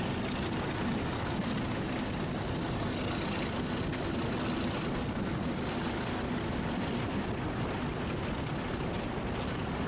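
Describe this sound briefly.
Class 37 diesel locomotive 37714's English Electric V12 engine working steadily under power ahead of the train, heard from an open carriage window over the running noise of the train.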